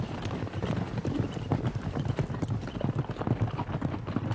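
Hoofbeats of a band of wild mustangs galloping together: a dense, irregular, continuous run of hooves striking the ground.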